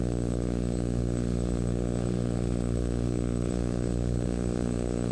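Steady low electrical hum with a buzz of many even overtones and a faint steady high whine, unchanging throughout. It is noise on the old film soundtrack, not a welding sound.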